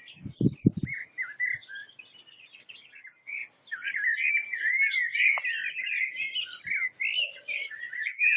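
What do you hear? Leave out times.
Songbirds singing: long, varied warbling phrases broken by short pauses. A few low rumbles come in between them.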